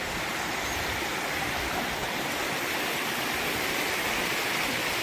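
Shallow mountain creek flowing over rocks, a steady rush of water.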